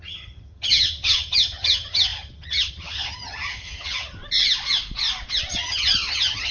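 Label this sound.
parakeet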